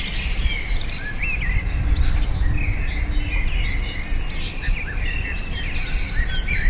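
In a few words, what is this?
hammer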